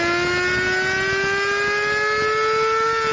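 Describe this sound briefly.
Compressed-air blow gun hissing against a 3D-printed fidget spinner clamped in a vise, spinning it up.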